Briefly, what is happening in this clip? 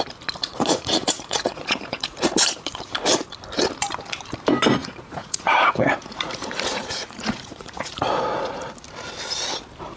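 Close-miked eating of braised fish: chewing, biting and sucking at the flesh, with many quick wet clicks and bursts of crunching throughout.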